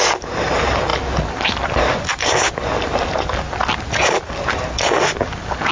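Close-miked slurping of dark-sauced noodles: about four loud slurps, each a fraction of a second long, with softer chewing and mouth sounds between them.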